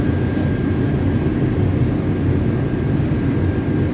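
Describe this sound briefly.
Taipei Metro C371 train with IGBT-VVVF traction inverters: the motor whine falls steadily in pitch over the rumble of the wheels as the train brakes into a station.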